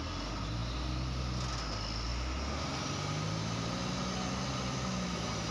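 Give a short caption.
Diesel engine of a heavily loaded Mitsubishi dump truck pulling at low speed over a rutted dirt road, its note rising and falling as the driver works the throttle.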